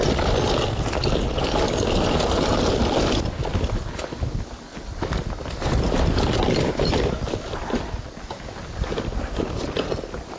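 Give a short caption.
A mountain bike being ridden over a rough trail: tyres rolling on dirt and rock, with a constant irregular rattle and clatter from the bike.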